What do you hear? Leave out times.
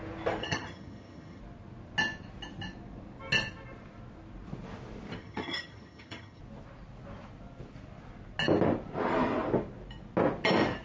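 Metal chopsticks clicking against a ceramic platter in scattered, separate taps.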